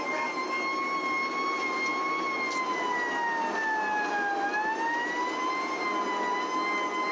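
Fire apparatus siren wailing, heard from inside the cab: one loud steady tone that slowly sags and climbs back, dipping once about four seconds in. The truck's running noise sits under it.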